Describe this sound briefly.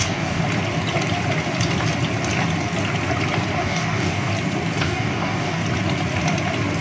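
Chicken wings in a tapioca-flour coating deep-frying in hot oil in a small saucepan: a steady bubbling sizzle.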